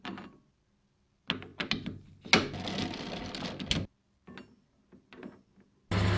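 Metal clicks and short rattling clatter from parts being handled at a metal lathe, loudest from about one to three and a half seconds in. Near the end a machine motor starts suddenly and runs with a steady hum.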